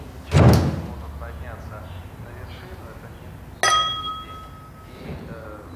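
A door shuts with a dull thud about half a second in. A little past halfway comes a single sharp glass clink that rings briefly.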